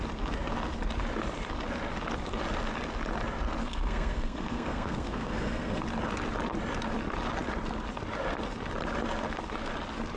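Mountain bike climbing a gravel and dirt trail: steady crunch of tyres on gravel with a low rumble underneath and many small scattered clicks and ticks from stones and the bike's rattle.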